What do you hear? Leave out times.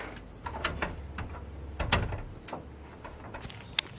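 Scattered knocks and scrapes as a solar panel with its mounting brackets is set down and shifted on a van's metal roof.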